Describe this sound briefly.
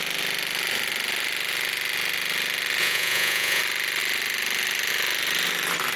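Bosch 16 kg electric demolition hammer running steadily as its chisel breaks a concrete floor.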